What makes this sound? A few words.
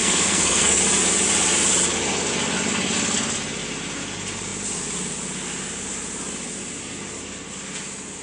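spray gun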